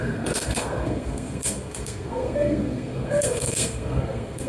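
Light sharp clicks, about eight, often in pairs, from handling a plastic squeeze bottle of fabric glue while dotting glue onto cloth stretched in an embroidery hoop.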